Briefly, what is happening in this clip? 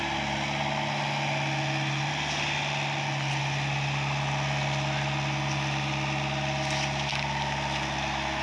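SDLG mini excavator's diesel engine running steadily while it digs, its note swelling and easing with the load, with a few faint knocks.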